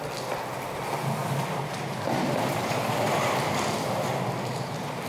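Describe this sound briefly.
Longboard wheels rolling on a concrete floor: a steady rumble with faint clacks as the wheels cross joints in the slab.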